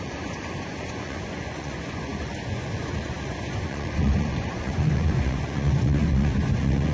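Steady heavy rain, with a low rumble of thunder building a little past halfway and loudest near the end.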